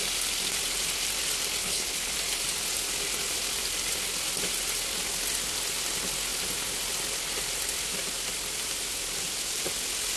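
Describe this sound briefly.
Food frying in a hot pan.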